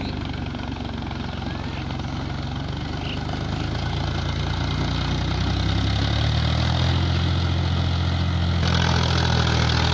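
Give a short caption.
Tractor diesel engine running steadily under load while pulling a rotavator through wet soil.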